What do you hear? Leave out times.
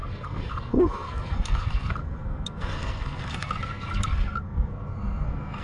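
Penn spinning reel being cranked.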